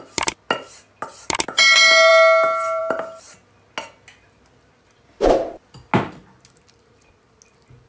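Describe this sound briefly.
A wooden spatula scraping and knocking against a metal pan and a ceramic plate as sambal is scooped out and spread, in scattered taps with a few sharp knocks.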